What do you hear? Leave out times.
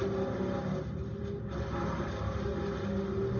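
Towable brush chipper's engine running steadily while branches are fed in.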